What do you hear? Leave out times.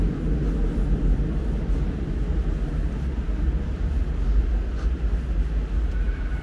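Steady low rumble, even in level throughout.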